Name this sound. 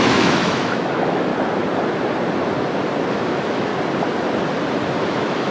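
stream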